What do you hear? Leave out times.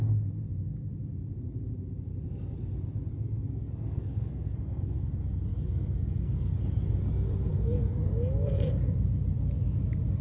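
Dodge Charger SRT8's Hemi V8 running with a steady low rumble.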